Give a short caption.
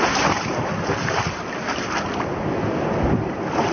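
Wind buffeting the microphone over a steady rush of noise, with a few splashy steps through shallow floodwater.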